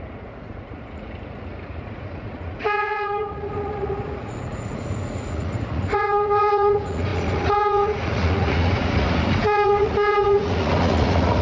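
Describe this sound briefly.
Horn of a CFR class 060-DA (Sulzer) diesel-electric locomotive sounding a series of blasts as the freight train approaches.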